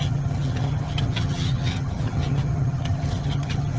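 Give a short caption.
Crochet hook and yarn being worked: soft, scattered ticks and scratches.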